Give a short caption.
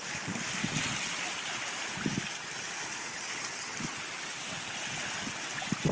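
Small waves lapping and washing over a stony shoreline, a steady splashing hiss.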